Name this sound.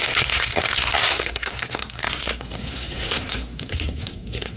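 card pack wrapper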